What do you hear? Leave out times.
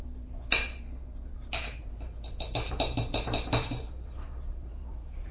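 Metal cutlery clinking and scraping against a ceramic dinner plate while chicken is cut.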